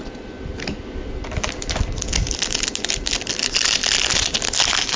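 Football trading cards and a foil card-pack wrapper being handled: quick rustling and crinkling with many small clicks. It starts about a second in and grows louder toward the end.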